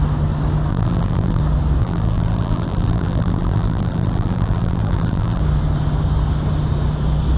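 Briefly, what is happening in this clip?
Steady rush of turbulent river water, with a constant low hum running under it.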